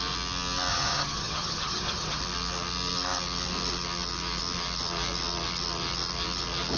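Electric microneedling pen running steadily against the skin under the eye, a faint, even motor buzz.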